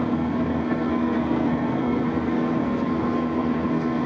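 Steady cabin noise of an Airbus A320 climbing after takeoff, heard from inside the cabin: the jet engines' even drone with a constant low hum and a fainter higher whine over a rush of air.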